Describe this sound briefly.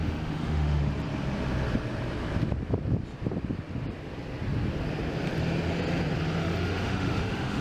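Car engines in a crowded parking lot, a steady low hum of motor traffic.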